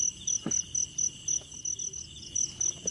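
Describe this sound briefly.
Crickets chirping.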